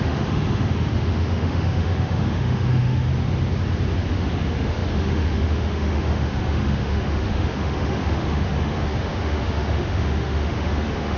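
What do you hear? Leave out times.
Steady rushing water from a dam spillway.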